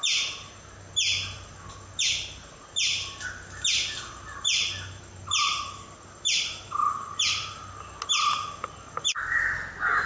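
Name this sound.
bird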